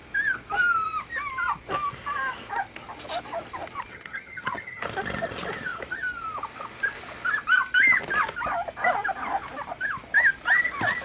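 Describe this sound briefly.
A litter of 24-day-old puppies whimpering and squealing: many short cries that rise and fall, overlapping one another, with a few sharp clicks among them.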